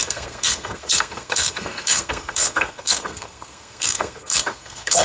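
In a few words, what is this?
ratchet wrench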